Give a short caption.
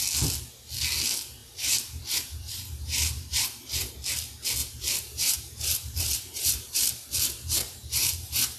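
Merkur 34C double-edge safety razor with a Voskhod blade cutting two days' stubble on the neck through lather.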